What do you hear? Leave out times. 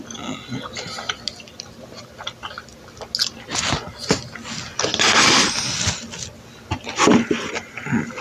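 A person chewing food close to the microphone: irregular small clicks and smacks of the mouth.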